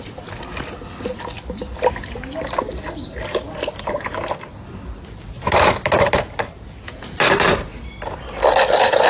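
Vinegar poured from a bottle into a plastic tub of small steel bicycle pedal parts. It starts as a faint trickle, then comes in three louder splashing gushes over the last few seconds.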